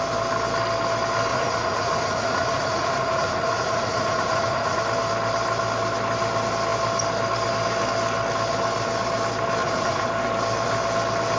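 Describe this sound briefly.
Bridgeport milling machine running an end mill through aluminium plate on a facing pass: a steady whine of the spindle over the hiss of the cut.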